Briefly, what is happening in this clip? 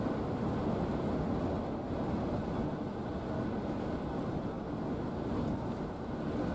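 Scania K360iB coach cruising on a highway, heard from inside the cabin at the front: a steady rumble of engine and road noise that holds level throughout.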